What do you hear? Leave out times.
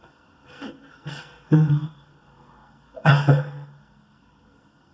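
A man's short non-word vocal sounds: several brief bursts with pauses between.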